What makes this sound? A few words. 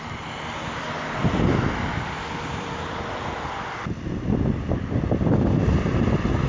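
siren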